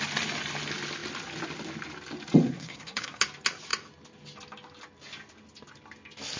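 Water running and splashing into a stainless-steel sink as boiled turnip pieces drain in a wire-mesh strainer. There is a sharp metal knock about two and a half seconds in, then a few lighter clicks. The water dies down for a few seconds and then runs strongly again near the end.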